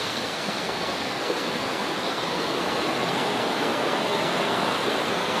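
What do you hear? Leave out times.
A river flowing: a steady, unbroken rush of water that holds at the same level throughout.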